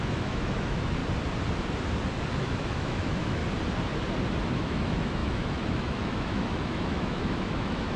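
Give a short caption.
Burney Falls waterfall pouring into its plunge pool, a steady, dense rush of falling water with no let-up.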